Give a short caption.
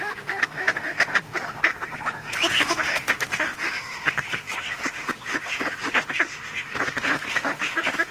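Mallard quacking in a dense run of short, rapid calls.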